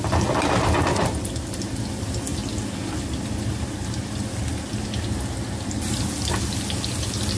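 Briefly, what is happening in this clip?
Sweet potato fries frying in hot avocado oil in a skillet.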